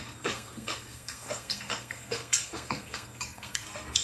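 Metal spoon and chopsticks clicking and scraping against ceramic bowls during a meal: light, irregular ticks, the sharpest right at the start.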